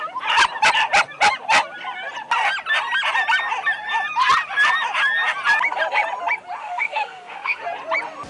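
Many caged animals crying out at once: a dense chorus of short, overlapping yelps and honk-like calls that starts about two and a half seconds in and fades near the end. Before it comes a run of sharp clicks.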